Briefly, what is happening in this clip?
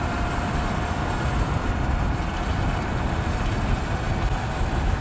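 Sur Ron electric dirt bike's motor whining steadily while riding, its pitch drifting slightly up and down with speed, over a constant low rumble.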